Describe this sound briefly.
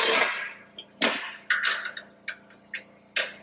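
Scattered metal clanks and clicks as the belt grinder's metal top cover is fitted back on and a hand tool is taken off a pegboard.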